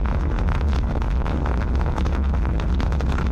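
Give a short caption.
1977 Land Rover Santana Series 3's 2.25-litre four-cylinder diesel engine running steadily under way, heard loud from inside the cab, with frequent knocks and rattles over an unpaved track.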